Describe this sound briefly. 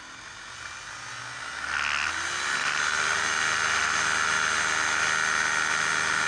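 The engine and propeller of a ski-equipped Challenger II ultralight idle steadily at low level.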